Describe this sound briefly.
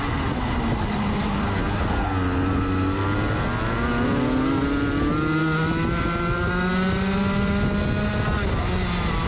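Rotax Max 125 cc two-stroke kart engine at racing speed, recorded on board.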